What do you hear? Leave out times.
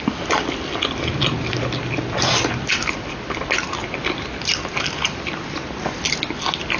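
A person eating a fried shrimp and fish burrito close to the microphone: quiet chewing with scattered wet mouth clicks and light crunches.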